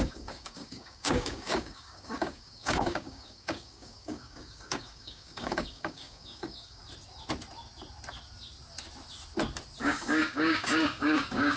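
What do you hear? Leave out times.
Scattered knocks and clicks.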